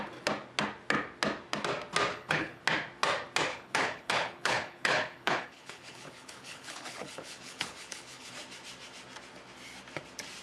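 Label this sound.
hand tool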